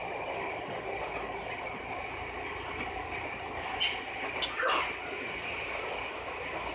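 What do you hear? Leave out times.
Electric commuter train of the Wakayama Electric Railway Kishigawa Line running along a single track, heard from the front cab: a steady running noise with scattered clicks from the wheels.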